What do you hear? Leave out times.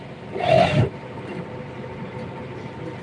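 Sewing machine stitching in four short runs.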